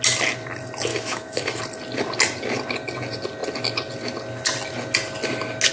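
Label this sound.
cutlery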